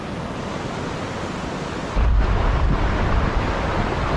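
Steady rushing noise of a river. About two seconds in it grows louder, and a low rumble of wind buffeting the microphone comes in.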